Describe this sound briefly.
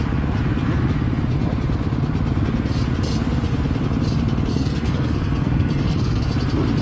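Motocross dirt bike engines racing, revving up and down without a break.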